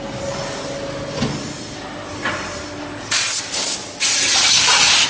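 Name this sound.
air gun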